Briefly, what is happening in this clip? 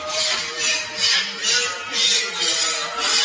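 A large knife sawing back and forth through a seer fish, cutting it into steaks.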